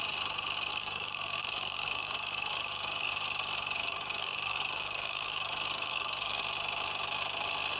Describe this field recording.
inside my former studio - recording of 2 egg clocks, soundmap nrw: social ambiences/ listen to the people in & outdoor topographic field recordings